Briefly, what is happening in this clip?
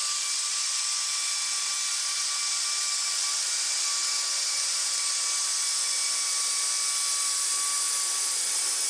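Central Pneumatic air shears running with a steady high whine and a loud hiss of exhaust air while they nibble a curve through Filon fiberglass sheet.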